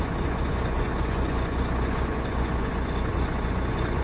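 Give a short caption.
A heavy truck's diesel engine running steadily with a deep low hum.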